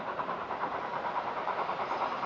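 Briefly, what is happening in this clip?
GWR 'Manor' class two-cylinder 4-6-0 steam locomotive passing under steam, its exhaust beating in a quick, even rhythm.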